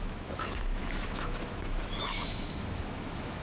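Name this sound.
foil wrapper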